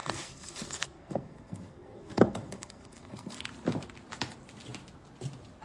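Torn, crumpled sheets of paper rustling and crinkling as a small dog moves about on them, in scattered short crackles with a sharper one about two seconds in.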